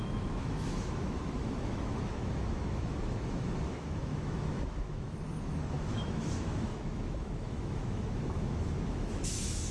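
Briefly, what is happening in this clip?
City street traffic: a steady rumble of engines and passing vehicles.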